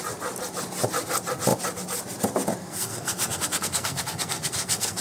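Small detailing brush scrubbing wet plastic engine-bay trim with all-purpose cleaner, in rapid back-and-forth strokes.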